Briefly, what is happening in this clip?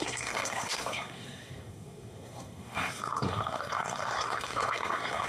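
Mint tea poured in a thin stream from a raised metal teapot into small tea glasses, splashing steadily as the glasses fill; the high pour is to raise foam on the tea.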